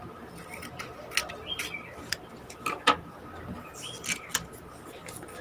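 Scissors snipping through coloured paper, then the cut paper pieces being handled and set down on a table: a few faint, scattered clicks and rustles, the loudest about two and a half seconds in.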